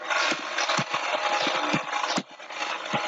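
Computer keyboard typing: a quick run of key clicks over a steady hiss.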